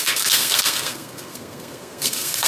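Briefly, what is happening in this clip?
Polystyrene packing peanuts rustling and squeaking in short, irregular bursts as hands press them down into a cardboard box.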